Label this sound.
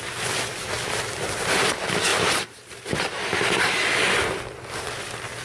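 pump bag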